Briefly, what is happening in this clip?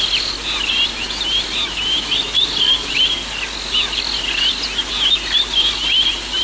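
Dense night chorus of high, rapid chirping calls from small animals of the bush, with no break.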